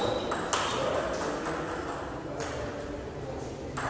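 Table tennis balls clicking on tables and bats: about six sharp, irregularly spaced clicks, with faint voices behind.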